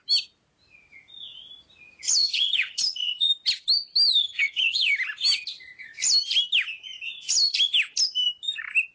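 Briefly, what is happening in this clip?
Oriental magpie-robin (kacer) singing: loud, varied phrases of quick high whistles and sweeping chirps, broken by short pauses.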